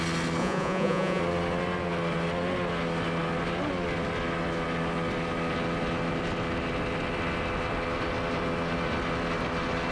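Yamaha 30 hp two-stroke outboard jet running hard on a speed run. It revs up just after the start, then holds a steady high pitch with only slight wavers.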